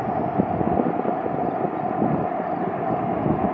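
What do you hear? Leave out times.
Electric REM light-metro train running along an elevated guideway, heard as a steady distant roar.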